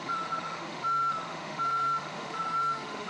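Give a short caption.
Fire engine's back-up alarm sounding a steady, evenly repeated beep as the rig reverses, over its diesel engine running.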